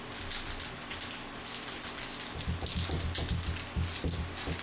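Plastic wrapper of a trading-card cello pack crinkling and crackling as it is torn open and handled. From about halfway through come many soft, quick thumps and clicks.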